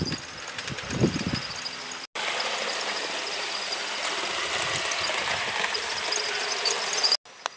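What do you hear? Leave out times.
A 7mm-scale model diesel locomotive hauling goods wagons on an outdoor track: a steady motor hum, with a thin high squeal that comes and goes.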